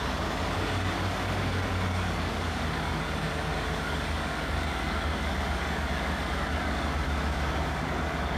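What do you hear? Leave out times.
GWR Class 150 diesel multiple unit's underfloor diesel engines pulling the train away.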